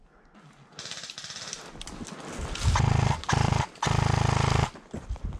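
Airsoft electric rifle firing on full auto: a fast, buzzing rattle in short bursts, the first about three seconds in, a longer one just under a second around four seconds in, and another starting right at the end. A rustling hiss comes before the bursts.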